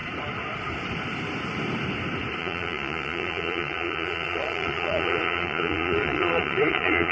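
Xiegu G90 HF transceiver's speaker giving out a weak single-sideband voice from a distant amateur station, barely above a steady hiss of band static.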